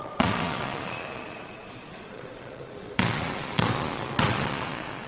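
A basketball bouncing on a gym floor: one bounce, then after a pause three more about two-thirds of a second apart, each ringing on with a long echo in the hall.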